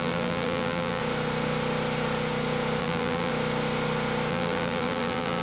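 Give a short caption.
Champion 4000-watt portable generator's single-cylinder gasoline engine running at a steady speed, with a constant hum that does not change, while it powers a 1000-watt electric heater.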